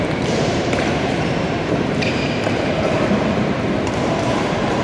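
Badminton rackets striking shuttlecocks in a large hall: a handful of sharp pops a second or more apart over steady hall noise, with a brief squeak about two seconds in.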